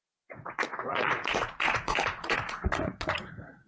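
Scattered handclaps from a few people, starting about half a second in and dying away just before the end.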